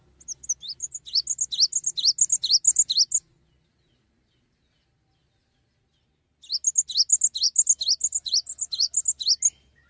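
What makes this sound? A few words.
tit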